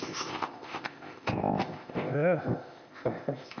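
Sheets of paper rustling and being shuffled by hand, with light knocks of objects moved on a wooden workbench.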